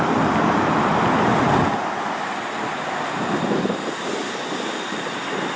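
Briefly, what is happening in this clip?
DART light rail trains running on the tracks.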